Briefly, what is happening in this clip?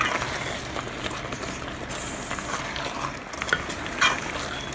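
Utensil stirring a pot of anchovies in tomato sauce, with a low steady sizzle from the cooking sauce and scattered clinks of the utensil against the pot.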